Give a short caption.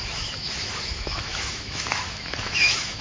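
Footsteps of someone walking along a roadside, with irregular light scuffs and steps, under a steady high-pitched chirring of insects.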